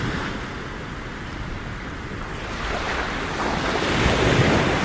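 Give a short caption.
Small ocean waves breaking and washing up a beach.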